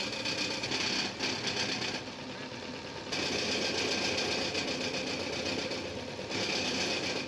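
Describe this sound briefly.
Toyota 5L four-cylinder diesel engine running at idle with an even diesel clatter.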